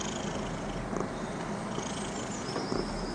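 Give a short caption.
Domestic cat purring steadily while being stroked, a sign of contentment.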